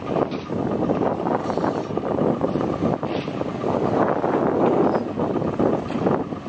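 Caterpillar 420F backhoe loader's diesel engine running as the machine drives and turns, with a steady, rough sound.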